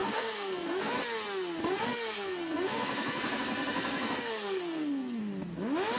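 Small pit bike engine revved while standing still: three quick throttle blips, then held at high revs for about a second and a half before the revs fall away, and revved again near the end.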